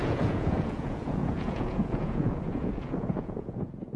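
A loud crackling rumble that slowly dies away toward the end.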